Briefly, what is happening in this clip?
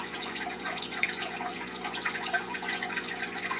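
Aquarium aeration: air bubbles rising and breaking at the water surface in a steady, fine trickle of small splashes and drips, over a steady low hum.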